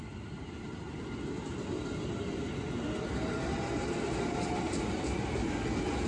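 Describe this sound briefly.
An electric commuter train (KRL Commuter Line multiple unit) running in along the platform close by, its wheels and cars rumbling on the rails.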